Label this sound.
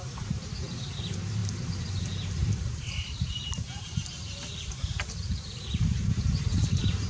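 animal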